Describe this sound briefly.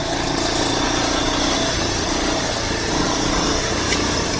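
Yamaha Big Bear 350 ATV's single-cylinder four-stroke engine running steadily while riding along a dirt track, its note shifting a little in pitch as the throttle changes.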